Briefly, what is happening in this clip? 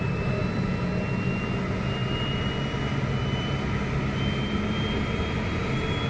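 Embraer Phenom 100's Pratt & Whitney PW617F turbofan starting, heard from the cockpit.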